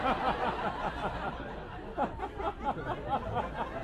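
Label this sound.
audience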